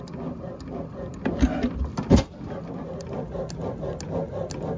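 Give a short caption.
1903 Columbus 8 hp camstopper hit-and-miss engine running.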